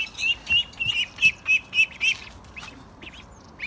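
Ducklings peeping: a quick run of short, high peeps, about four a second, that pauses briefly and starts again near the end.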